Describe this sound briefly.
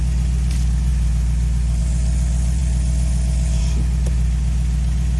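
Small home ozone generator running with a steady low hum from its fan and generator; it is blowing only gently.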